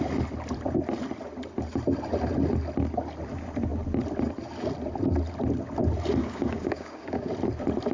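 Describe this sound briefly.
Sea water sloshing and splashing against a fishing kayak's hull on choppy water, with paddle strokes, heard as a continuous uneven wash with many small irregular splashes.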